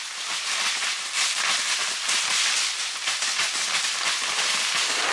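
Dry leaf litter on a forest floor rustling and crunching, with many quick crackles, as it is stirred and trodden on.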